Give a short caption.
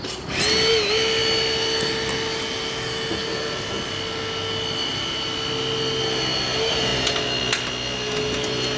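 Battery-powered hydraulic rescue cutter's motor and pump running steadily as it cuts through a car door's hinges, pausing briefly a few times between cuts.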